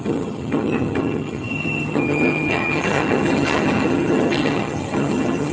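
A heavy press driving its round ram down into a mild-steel truck rim plate, forming it. It makes a loud, steady mechanical rumble, with short high metallic squeals a few times: about half a second in, around one and a half to two and a half seconds in, and near the end.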